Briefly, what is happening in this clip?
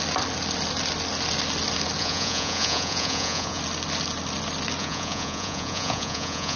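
Fried rice sizzling in a nonstick frying pan as it is stirred and tossed with a wooden spatula, with a few sharp taps of the spatula against the pan.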